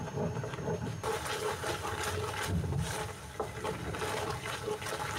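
Wooden spatula stirring and scraping thickened, reducing milk (mawa being made) around a nonstick kadhai: faint, irregular soft scrapes from about a second in.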